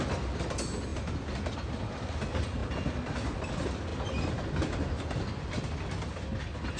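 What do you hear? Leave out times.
Freight cars of a manifest train rolling past close by: a steady rumble of steel wheels on the rail.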